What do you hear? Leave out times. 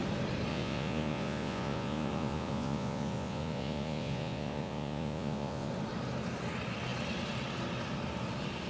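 Claas Jaguar 970 self-propelled forage harvester chopping maize: a steady heavy engine drone with the rushing hiss of the chopped crop being blown out, slowly growing fainter as the machine moves away.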